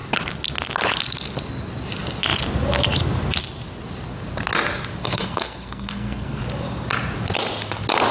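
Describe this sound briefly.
Broken piggy bank shards being stomped and crushed under sneakers on a concrete floor.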